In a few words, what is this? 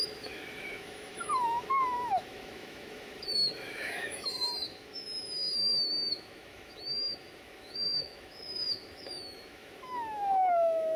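dog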